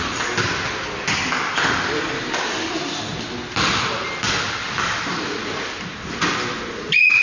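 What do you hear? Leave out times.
Volleyball play in a gym: the ball is struck by hands and bounces on the floor in repeated knocks, under a murmur of voices in the hall.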